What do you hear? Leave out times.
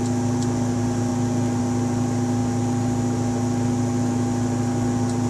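Steady hum made of several even tones over a faint hiss, from two stepper motors creeping through a slow move, each driven at 2 A RMS by a TMC2660 driver.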